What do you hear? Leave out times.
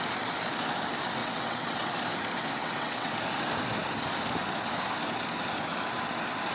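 Massey Ferguson 241 DI tractor's three-cylinder diesel engine running with its front-mounted reaper cutting tall grass.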